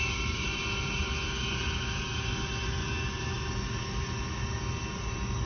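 Steady rushing noise with a low rumble as R-410A refrigerant flows from the cylinder through the charging hose into the air conditioner's line set, the charge slowly going in by weight.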